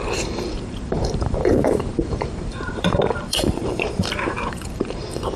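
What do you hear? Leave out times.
Close-miked mouth sounds of a person eating a spoonful of creamy broccoli cheddar soup: soft wet chewing and swallowing, with scattered sharp clicks and smacks.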